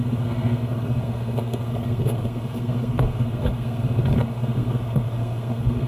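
Scissors snipping and cutting through plastic packing tape on a cardboard box, with a few sharp clicks, the loudest about three seconds in. A steady low hum runs underneath.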